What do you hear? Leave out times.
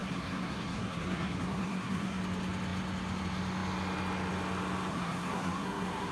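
Large circular sawmill running, its engine holding a steady pitch.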